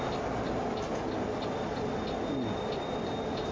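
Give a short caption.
City bus driving, heard from inside the front of the cabin: steady engine and road noise with a constant hum.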